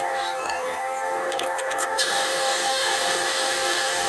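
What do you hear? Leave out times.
A metal lathe runs with a steady whine while a carbide cutting tool turns down a steel differential pinion shaft, scraping against the metal.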